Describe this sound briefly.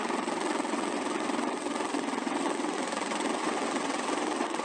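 Sikorsky CH-53E Super Stallion heavy-lift helicopter, its turboshaft engines and rotor making a steady drone with a few steady whining tones.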